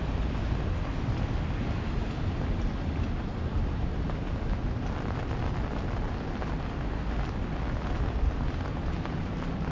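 Steady rain falling on an umbrella held over the microphone, with scattered drop ticks over an even hiss, and a low rumble of traffic and tyres on the wet street.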